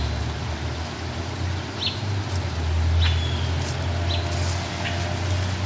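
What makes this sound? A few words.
bird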